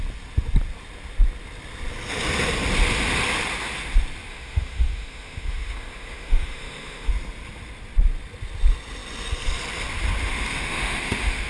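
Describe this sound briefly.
Sea water sloshing and splashing close around a surfboard as it is paddled through small surf, with frequent short low thuds.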